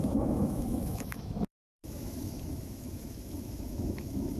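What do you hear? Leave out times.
Thunderstorm.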